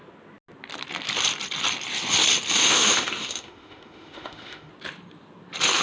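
Small plastic letter tiles clattering as they are tipped out of a crinkling plastic bag into a box for about three seconds, then a short second clatter near the end as a hand spreads the tiles about.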